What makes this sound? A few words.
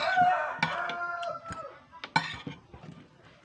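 rooster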